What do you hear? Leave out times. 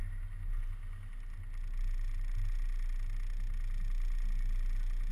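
City bus driving, heard through a camera suction-mounted on its front: an unsteady low rumble of engine, road and wind.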